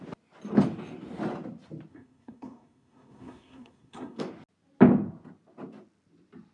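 A string of knocks and bumps with some clatter, the loudest a single sharp knock about five seconds in.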